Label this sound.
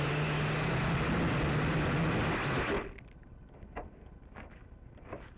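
quadcopter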